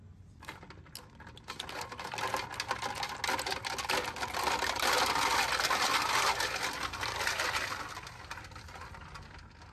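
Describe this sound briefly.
A mass of snail shells clattering together.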